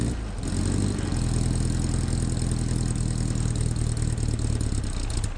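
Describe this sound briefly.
VW Beetle's air-cooled flat-four engine starting and running steadily at idle.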